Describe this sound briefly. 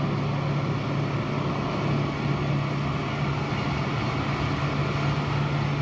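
Wirtgen cold milling machine grinding the surface off a concrete deck: a loud, steady diesel hum under load mixed with the continuous grinding of the cutter drum on concrete.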